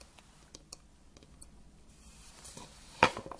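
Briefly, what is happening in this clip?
Small objects handled close to the microphone: a run of light clicks and scrapes.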